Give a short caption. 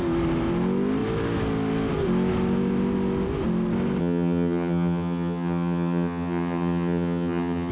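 Trophy truck engine at racing speed, its pitch rising and falling over and over as the revs climb and drop, with a steady rush of wind and dirt noise.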